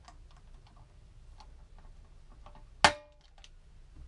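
Glue-on plastic pulling tab of a dent puller kit snapping off a motorbike fuel tank: one sharp snap about three seconds in, ringing briefly, after faint small clicks of the puller being worked. The hot glue has not bonded, so the dent is not pulled out.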